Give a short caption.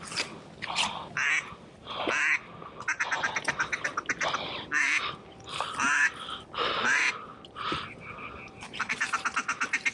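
Duck quacking.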